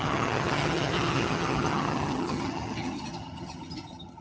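A pickup truck towing a trailer loaded with a tractor passes close by and drives on; its engine and road noise swell over the first second or two, then fade away.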